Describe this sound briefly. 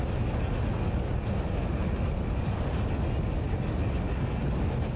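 Wind and road noise on an electric motorcycle at highway speed, about 60 to 80 mph: a loud, steady rushing roar, heaviest in the low end.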